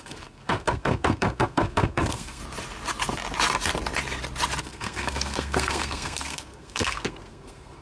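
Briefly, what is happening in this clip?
Hands unpacking a boxed fashion doll, handling the cardboard box and plastic packaging.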